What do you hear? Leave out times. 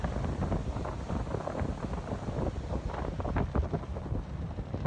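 Strong wind buffeting a phone's microphone: a loud, gusting rumble that swells and drops.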